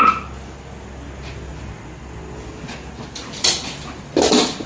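Dogs playing on a bed: a dog's short, high yelp right at the start. Then scuffling on the bedding, with two louder bursts of noise near the end.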